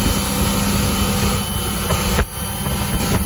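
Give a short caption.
Tow boat's engine running steadily at skiing speed, with the rush of the churning wake and wind buffeting the microphone.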